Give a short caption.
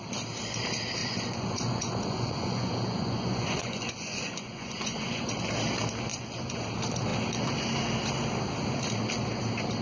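Footsteps on a gritty path, with irregular sharp clicks and ticks over a steady low background noise.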